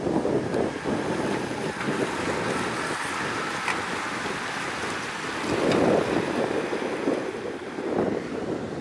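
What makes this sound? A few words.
wind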